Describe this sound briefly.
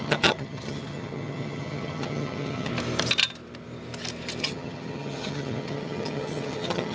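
Scattered clicks, knocks and rubbing from a metal LED floodlight being handled and positioned against a ladder and the eaves, over a steady low hum.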